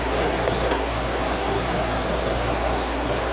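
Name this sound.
cricket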